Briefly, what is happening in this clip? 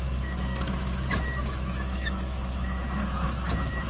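Komatsu PC200 hydraulic excavator's diesel engine running with a steady low drone as the boom and bucket move.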